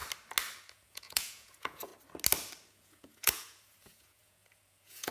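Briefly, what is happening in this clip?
Plastic back cover of a Nexus 5X being pressed onto the phone by hand.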